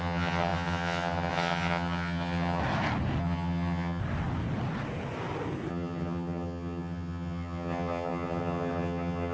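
Jet engine of the Boeing X-32 fighter demonstrator running steadily, a continuous rumble with hiss above it. The hiss drops away sharply about three seconds in.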